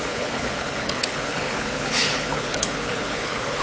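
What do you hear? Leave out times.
A few short, sharp computer mouse clicks over a steady hiss as options are selected on screen.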